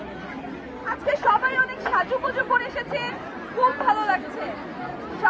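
Speech: a woman addressing a crowd through a microphone, with chatter from the crowd around her.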